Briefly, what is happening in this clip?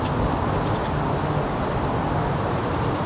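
Outdoor ambience.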